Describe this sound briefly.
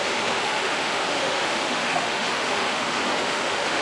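Steady rush of water running through trout hatchery incubation troughs, with a faint steady hum underneath.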